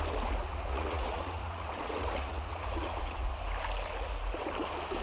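Shallow river rapids running over stones: a steady watery rush with a constant low rumble underneath.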